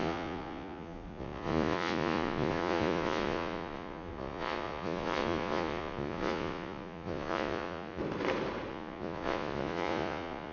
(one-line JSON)
{"title": "Hotel Caruso, Prague, Czech Republic - fireworks", "date": "2011-06-21 21:50:00", "description": "Unexpected distant fireworks, recorded echoing around a large courtyard", "latitude": "50.09", "longitude": "14.42", "altitude": "200", "timezone": "Europe/Prague"}